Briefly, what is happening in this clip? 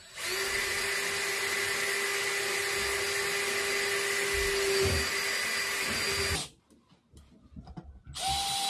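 Cordless drill boring holes in a metal mailbox.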